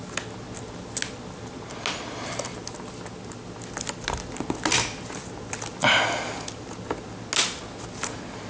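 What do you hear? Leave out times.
Irregular, sharp clicks as fingers press down across the Lenovo Yoga 13's keyboard, seating it so its retaining clips catch.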